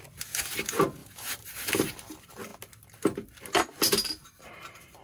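Scattered clinks and knocks of loose bolts and hardware being handled and fitted to a running-board bracket, with a sharp knock a little under three and a half seconds in.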